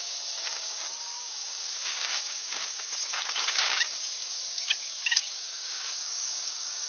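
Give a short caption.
Steady high-pitched insect chorus from tall summer grass, with a scattering of sharp clicks and crunches.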